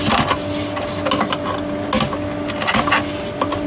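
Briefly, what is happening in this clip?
Irregular small clicks and clacks of hand tools and parts against a metal equipment chassis while a fan is fitted, a few louder knocks among them, over a faint steady hum.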